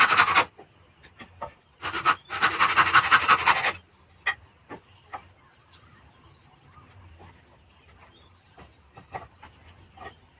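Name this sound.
hand saw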